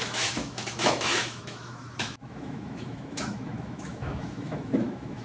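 Hand truck loaded with cardboard boxes rolling across a hard floor, its wheels and load rattling with several knocks. After a sudden break, quieter handling of plastic trays and bins: light knocks and rustling, with one louder knock.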